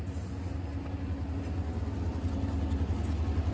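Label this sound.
freight train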